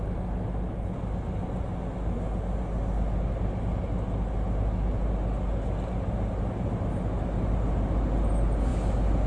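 Class 43 HST power car's diesel engine running steadily as the train draws into the station, over the rumble of the train on the rails. The sound grows slowly louder towards the end as the power car comes closer.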